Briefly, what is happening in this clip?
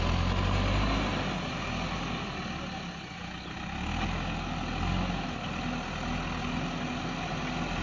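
JCB backhoe loader's diesel engine working as the front bucket pushes and levels soil, its loudness rising and falling repeatedly with the load.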